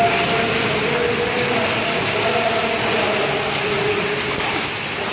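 Steady splashing and churning water from a swimmer doing butterfly stroke, echoing in an indoor pool hall.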